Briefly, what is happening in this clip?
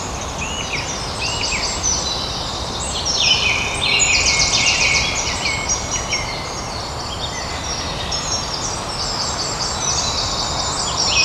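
Several songbirds singing at once: overlapping high chirps and trills over a faint steady background hiss.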